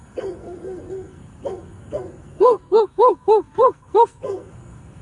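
A black-and-tan dog barking: a few soft calls, then about three seconds in a quick run of six short, ringing, hoot-like barks.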